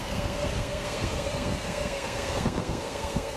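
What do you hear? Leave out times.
A train running on rails: a steady rumble with a constant whine, and a few sharp clicks.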